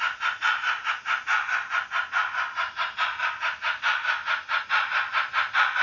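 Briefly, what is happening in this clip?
Märklin HO BR 74 model steam locomotive's sound decoder playing rapid, even steam chuffs with hiss while the engine runs, thin in tone as from a small built-in speaker.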